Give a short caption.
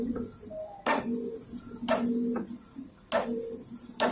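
Canon ink tank inkjet printer printing a page.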